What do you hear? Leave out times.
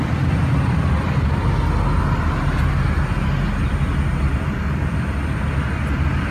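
Steady low rumble of road traffic.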